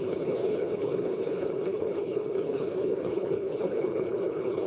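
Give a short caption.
Waste oil burner running on forced air from a 12-volt bilge blower: a steady rush of flame and air with the blower's whir.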